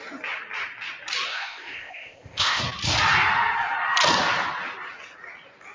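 Bamboo shinai strikes cracking and kiai shouts from kendo bouts, echoing in a gymnasium, with the loudest stretch of shouting and strikes from about a third to two thirds of the way through.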